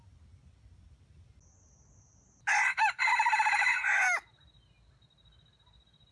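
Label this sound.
rooster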